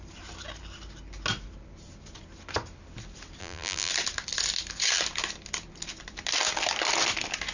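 Trading card pack wrapper crinkling and tearing in two bursts, about three and a half and six seconds in, after a couple of soft knocks.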